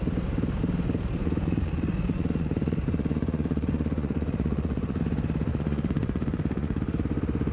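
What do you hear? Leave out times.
ATV engine running steadily.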